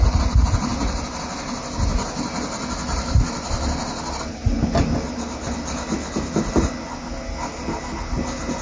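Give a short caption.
Graphite pencil hatching on drawing paper: faint, quick, irregular scratching strokes as the dark tones are shaded in.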